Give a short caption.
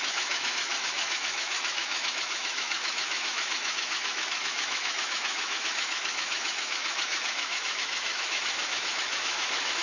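Automatic three-piece food can body making line running.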